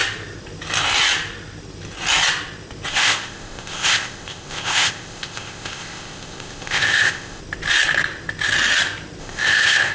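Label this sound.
knife scraping plaster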